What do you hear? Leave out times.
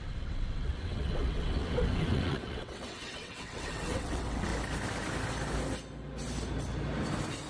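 ALn 668 diesel railcar train passing close at speed.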